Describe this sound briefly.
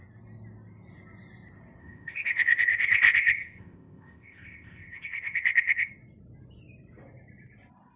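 Yellow-vented bulbul singing.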